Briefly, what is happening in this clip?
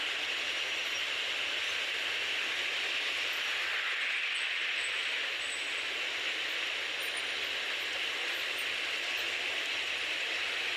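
Street noise of eight-wheeled armoured personnel carriers and military trucks driving past: a steady rushing engine-and-tyre noise that swells louder a few times as vehicles go by.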